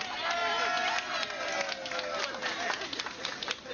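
Two riders' voices laughing and exclaiming without clear words, including one long drawn-out cry that falls slowly in pitch, with a few light clicks.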